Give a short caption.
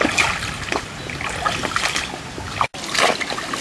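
Shallow stream running over stones, with feet wading and splashing through the water.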